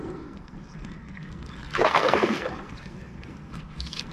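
A hooked trout splashing at the water's surface as it is played near the bank, with one loud splash about one and a half seconds in and a smaller one near the end.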